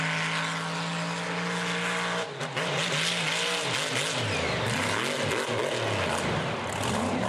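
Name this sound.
truck engine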